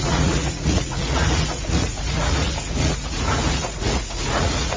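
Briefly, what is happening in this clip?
Pressure washer jet hissing steadily as it blasts mud off a truck trailer's tarpaulin curtain side, with a steady low hum underneath.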